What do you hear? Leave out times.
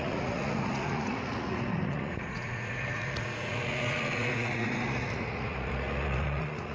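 Street traffic passing.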